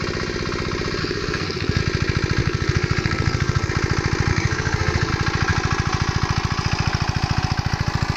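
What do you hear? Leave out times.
Engine of a small agricultural machine running steadily with a fast, even beat.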